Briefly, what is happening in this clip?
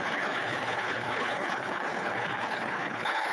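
A passenger express train moving along the platform with steady rail and running noise.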